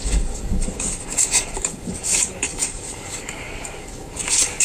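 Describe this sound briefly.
Hands handling a DDR2 desktop RAM module: scattered light clicks and scratches as the stick is turned over and lined up.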